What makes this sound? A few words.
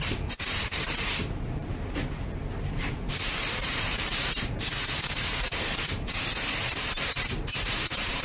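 spray gun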